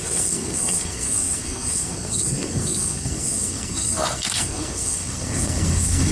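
Cicadas calling in an even high-pitched pulse, about three pulses a second. Two sharp clicks come about four seconds in and again near the end, and a low rumble builds in the last second.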